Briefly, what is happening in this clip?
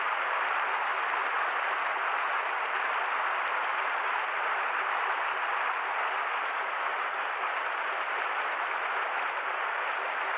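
Steady rush of river water.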